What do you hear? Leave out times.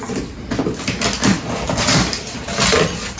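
Cardboard box being handled and opened.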